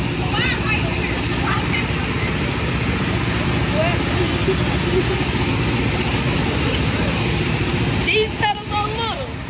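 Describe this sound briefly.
Go-kart engine running with a steady low hum, the kart moving around a track.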